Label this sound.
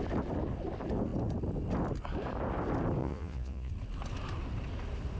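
wind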